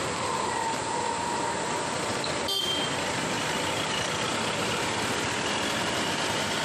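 Steady road traffic noise, with a short, sharp horn toot about two and a half seconds in that is the loudest sound.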